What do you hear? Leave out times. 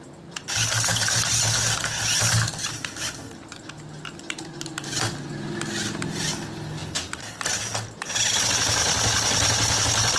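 A toy RC off-road car's small electric motor and gears whirring in stop-start bursts, with clicks and knocks in between as it climbs and tumbles over obstacles.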